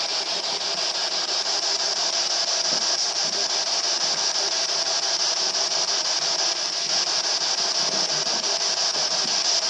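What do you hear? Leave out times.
Handheld spirit box radio sweeping through stations, giving a steady hiss of radio static.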